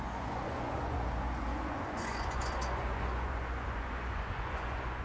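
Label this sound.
ambient noise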